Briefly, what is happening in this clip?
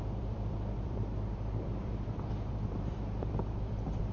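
Outdoor arena ambience: a steady low hum under a murmur of distant voices.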